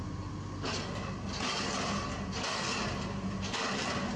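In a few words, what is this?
pile hammer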